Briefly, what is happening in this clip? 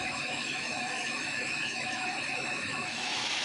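Industrial band sawmill running, its blade cutting lengthwise through a teak log with a loud, steady mechanical noise.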